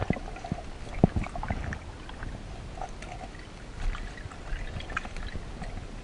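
Muffled underwater sound as heard by a submerged camera: a low rumble of moving water with scattered small clicks and taps.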